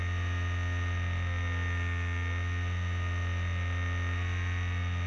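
Propeller-driven RC airplane's motor heard from an onboard camera: a loud, steady hum that holds one pitch throughout, the throttle held constant.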